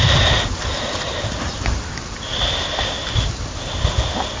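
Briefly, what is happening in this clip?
A dog sniffing and snorting with its nose at the ice, in three short bouts with quieter gaps between.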